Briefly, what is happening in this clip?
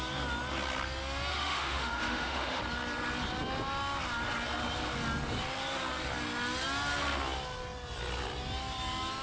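Radio-controlled model helicopter in flight, its rotor and motor whine rising and falling in pitch again and again as it is thrown around, over a steady low rumble.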